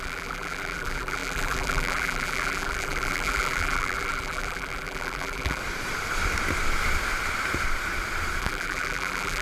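Whitewater rapids rushing steadily around a kayak, with a few sharp knocks in the second half, the sharpest about nine seconds in.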